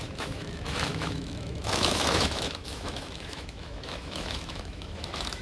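Plastic bags crinkling and rustling as hands work compost into a heavy-duty plastic bag, with the soft crumbling of the compost. The loudest stretch is a burst of crinkling about one and a half seconds in.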